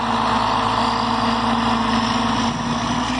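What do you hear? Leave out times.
PistenBully 600W Polar snowcat's Mercedes-Benz diesel engine running.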